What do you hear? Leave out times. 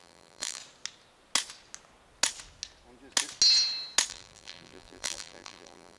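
Suppressed Taurus TX22 .22 LR pistol with a Griffin Optimus Micro silencer firing standard-velocity rounds.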